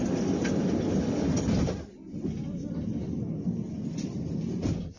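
Noise inside a 1990 KTM-5 (71-605A) tram car, with a sharp knock about one and a half seconds in. The noise breaks off about two seconds in, picks up again, and drops away shortly before the end.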